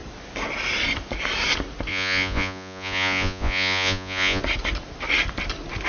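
A crayon scraping back and forth on paper as the ground is coloured in. The short, scratchy strokes begin about half a second in and repeat about twice a second.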